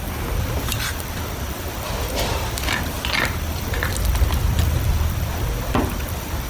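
Spoon and fork clicking and scraping as pieces of fried fish are served onto a banana leaf on a plate: a few light, scattered clicks, the sharpest about five and a half seconds in.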